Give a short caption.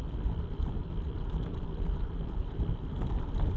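Steady wind rushing and buffeting over the microphone of a bicycle-mounted camera while riding along a road, a loud low rumble that wavers irregularly.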